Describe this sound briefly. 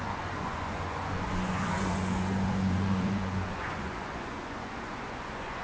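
Outdoor city ambience of steady road traffic.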